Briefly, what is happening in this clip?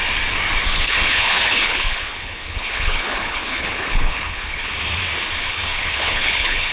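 Shallow surf washing over a sand beach.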